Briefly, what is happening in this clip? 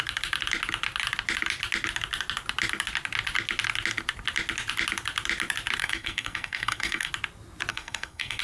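Fast continuous typing on a Thera75 V2 mechanical keyboard, top-mounted with a carbon-fibre plate, KTT F1 switches, GMK keycaps and PCB and case foam.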